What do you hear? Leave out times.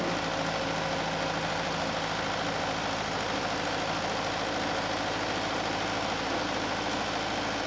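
Branson 4720 compact tractor's diesel engine running steadily while the front loader raises and lowers its bucket.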